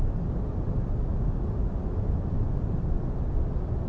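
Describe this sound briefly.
Steady, deep, muffled rumbling noise with faint low hums drifting in and out, without break or sudden events: the ambient background bed of a subliminal audio track.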